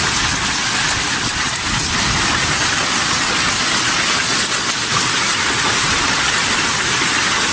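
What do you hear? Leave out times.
Steady rushing noise of a torrential downpour and floodwater running down a hail-covered street.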